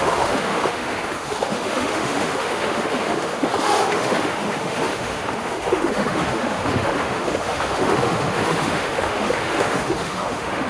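Fast-flowing floodwater of a swollen river rushing and splashing around someone wading through it waist-deep: a steady wash of water that swells and eases a little.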